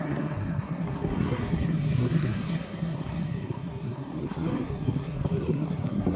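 Motor scooter engine running steadily while riding, with wind noise on the microphone.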